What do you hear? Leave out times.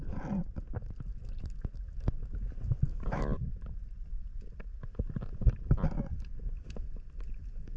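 Underwater sound through an action camera's housing: a low water rumble with scattered clicks and bubbling.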